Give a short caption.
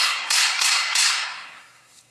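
Hammer blows ringing on the steel steering spindle and kingpin of a 1930 Model A Ford front axle, knocking the spindle loose.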